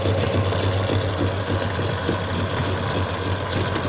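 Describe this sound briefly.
A machine running steadily with a constant low hum under an even noise.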